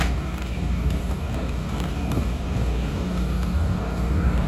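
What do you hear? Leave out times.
Steady low rumble of a moving vehicle, with a faint steady hum.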